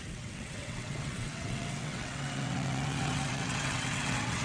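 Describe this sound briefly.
Six-wheeled ATV driving past close by.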